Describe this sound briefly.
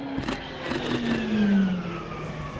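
Aircraft passing low overhead.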